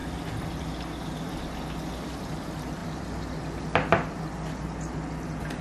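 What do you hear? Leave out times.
Sparkling water poured from a plastic bottle into a glass of ice and kiwi syrup.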